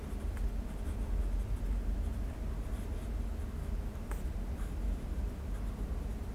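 Fine steel nib of a TWSBI Swipe fountain pen scratching faintly across notebook paper as words are written. The nib is not too smooth and has a tiny bit of pencil-like feedback.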